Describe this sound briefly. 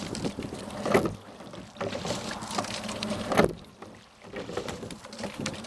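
A single racing scull being rowed, heard from on board: the rush of water along the hull, with a knock from the oars and gear at each stroke.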